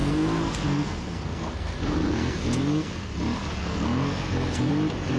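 Quad (ATV) engine under hard riding, its pitch climbing and dropping again and again as the throttle is opened and let off.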